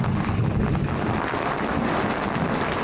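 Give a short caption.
Heavy rain falling on the sea surface, a steady hiss.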